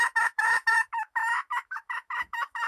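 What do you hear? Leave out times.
Junglefowl hen calling.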